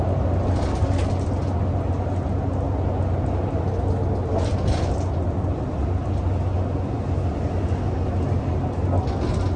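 Bus's Cummins ISBe diesel engine running steadily, with three short bursts of clattering rattles spread through.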